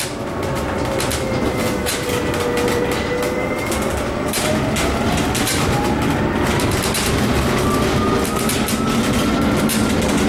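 Battery-electric drive of a 2015 Proterra Catalyst bus whining inside the cabin, its pitch dipping over the first few seconds as the bus eases off and then rising steadily as it speeds up. Under it are road noise and frequent clicks and rattles.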